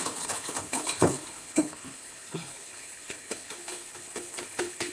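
Wire whisk stirring a thick egg-yolk, sugar and starch mixture in a bowl, clicking and scraping against its sides in irregular strokes, the loudest tap a little over a second in.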